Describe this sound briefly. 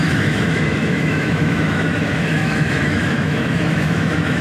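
Double-stack intermodal freight cars rolling slowly past at a level crossing, a steady rumble of steel wheels on the rails.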